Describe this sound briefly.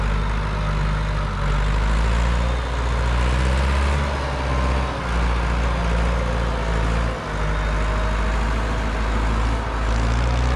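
A heavy engine running steadily, its pitch stepping up and down now and then, with irregular knocks and rattles in the first part.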